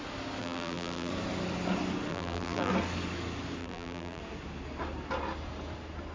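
A TTC Bombardier Flexity Outlook streetcar passing close by on the curve: a steady rolling rumble with a hum that swells in the first half, and sharp clanks about one and a half, two and a half and four and a half seconds in as the wheels cross the track.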